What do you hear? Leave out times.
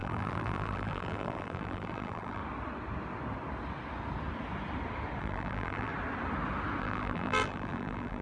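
Steady street traffic noise.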